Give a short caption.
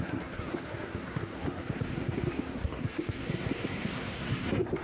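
Wind buffeting the microphone: a steady rushing hiss with an uneven, gusty low rumble.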